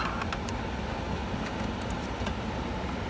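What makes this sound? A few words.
wiring connector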